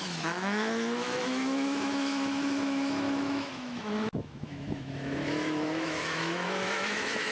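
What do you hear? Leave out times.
Rally cars on a gravel forest stage, engines revving hard as they pass. The pitch climbs and drops again and again with gear changes and lifts, in several short passes that cut abruptly from one to the next.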